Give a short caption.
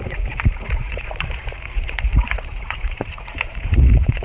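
Underwater sound from a submerged camera: a steady rush of moving water full of small crackling clicks, with several deep rumbling thumps.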